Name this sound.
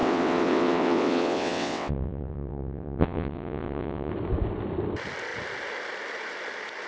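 pressurized spray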